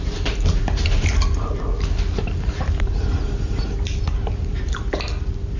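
Chocolate lollipop stirred and dipped in a small glass bowl of whipped cream close to the microphone: wet squishing with repeated small clicks of the lollipop against the glass. Licking follows near the end.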